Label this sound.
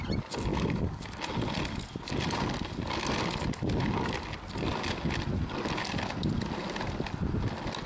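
toy wheels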